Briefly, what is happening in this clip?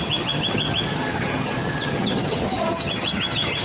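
Rural ambience of insects and birds: a steady high insect drone.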